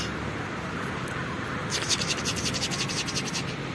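Rapid, high-pitched raspy clicking in two bursts, one right at the start and a longer one from about one and a half to three seconds in, at roughly ten clicks a second, over a steady low background noise.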